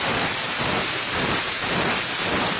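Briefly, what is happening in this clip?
BM-21 Grad multiple rocket launcher firing a salvo.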